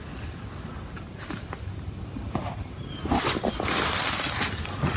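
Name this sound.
footsteps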